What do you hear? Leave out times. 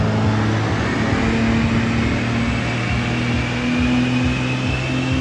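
Pickup truck engine running hard on a chassis dyno under full load.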